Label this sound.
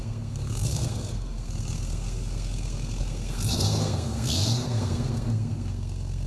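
car engine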